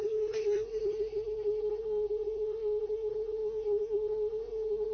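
Steady single-pitch test tone with a fainter tone an octave above it, played through the Uniden 2020 transceiver's speaker: the signal generator's modulated test signal being received while the RF preamp coil is peaked for alignment. It swells slightly about half a second in, then holds steady, with a few faint clicks in the first second.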